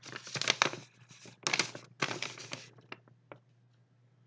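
Paper rustling and crinkling as a folded warranty leaflet is handled and unfolded, in several bursts with a couple of light taps, a short pause, then more rustling near the end.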